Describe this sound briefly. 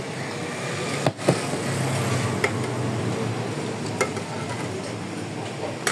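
Busy roadside street ambience: traffic and people talking nearby, with a few sharp clicks scattered through it.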